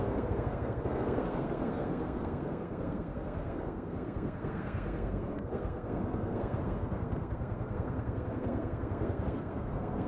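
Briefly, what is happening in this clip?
Motorcycle engine running steadily while riding, with wind buffeting the microphone.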